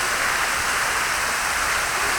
Śródmieście Północne, Warszawa, Pologne - Fontanna Park Swietokrzyski
Fontanna Park Swietokrzyski w Palac Kultury i Nauki, Warszawa
Warsaw, Poland